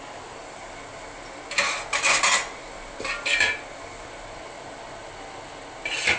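Stainless steel plates clattering and scraping in three short bursts, about one and a half, three and six seconds in, the first the loudest.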